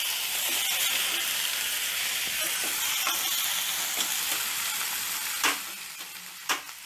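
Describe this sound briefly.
Tomatoes, shallots and green chilli sizzling in hot oil in a steel pan as they are stirred, with a metal spoon clinking against the pan a few times.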